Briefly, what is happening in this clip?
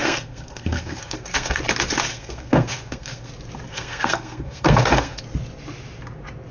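A shrink-wrapped 2018-19 Panini National Treasures basketball box being unwrapped and opened by hand: plastic wrap crinkling and rustling, with scattered knocks and thunks of the box and lid.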